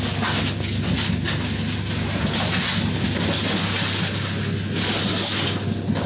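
Interior running noise of an EN81 electric multiple unit in motion: a steady low hum with irregular clicks and knocks.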